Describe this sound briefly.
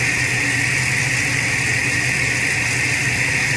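Steady rushing of running water from a tap or shower, unbroken, with a low hum underneath.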